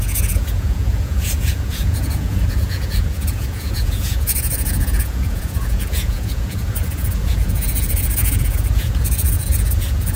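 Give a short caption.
Coloured pencil scratching faintly on paper as a page is shaded in small strokes, over a low steady hum.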